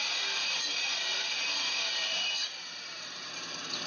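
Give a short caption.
Electric angle grinder with a wire cup brush scrubbing the freshly welded hub of a steel pulley, cleaning up the weld. It runs steadily.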